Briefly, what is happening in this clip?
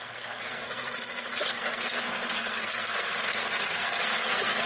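A BR Class 55 Deltic diesel locomotive drawing in and passing close by.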